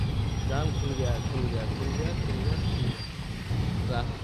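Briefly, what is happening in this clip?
Busy city road traffic heard from a motorcycle moving through it: a steady low engine and road rumble, with voices now and then.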